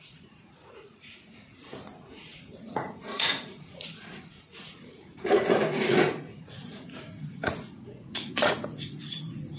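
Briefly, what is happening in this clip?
Cast-iron pillow block bearings and steel shafts clinking and knocking against each other as they are handled and set down, a handful of sharp metal knocks spread through.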